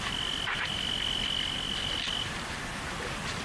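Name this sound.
animal call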